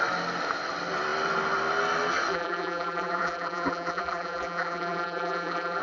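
Romet moped's 50 cc two-stroke engine running under way, heard from the rider's seat. The engine note dips a little under two and a half seconds in and picks up again about four and a half seconds in.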